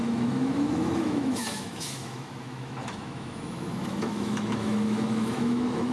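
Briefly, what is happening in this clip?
Garbage truck with a Curotto-Can automated arm working curbside carts. The diesel engine revs up and down in four bouts as the hydraulic arm lifts and tips each cart, with a few sharp clanks and short air-brake hisses.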